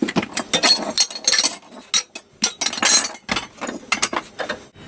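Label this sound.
metal wheels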